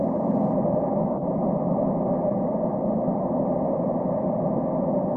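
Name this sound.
aircraft engine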